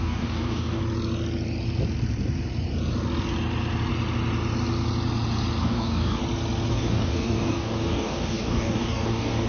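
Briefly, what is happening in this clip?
Farmtrac tractor's diesel engine running steadily under load, driving a straw reaper that cuts wheat stubble and blows the chopped straw into a trolley; the engine's steady hum sits under the machine's continuous whirring noise.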